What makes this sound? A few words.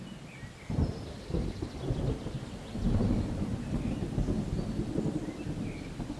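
thunder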